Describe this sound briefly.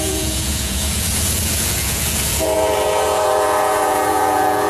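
Diesel freight locomotive's horn sounding the grade-crossing signal, long, long, short, long, over the steady rumble of the approaching engines.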